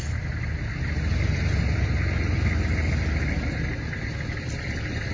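Low rumble of wind buffeting the microphone outdoors, swelling a little in the middle and easing again.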